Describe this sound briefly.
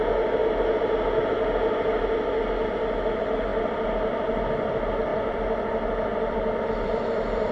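Steady underwater machinery hum, pitched and unchanging, typical of a ship's engine or generator carried through the water.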